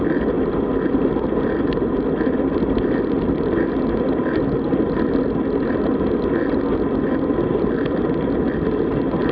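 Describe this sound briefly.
Steady rush of wind and road noise from moving along a road on a bicycle ride, with a faint regular ticking.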